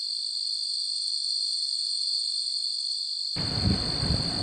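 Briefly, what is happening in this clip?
A steady high-pitched whine runs throughout.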